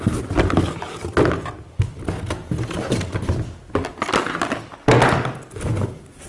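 Cardboard box rustling and hard plastic knocking as a black plastic welding face shield is taken out of its packaging and set on a workbench, with a loud thunk about four and a half seconds in.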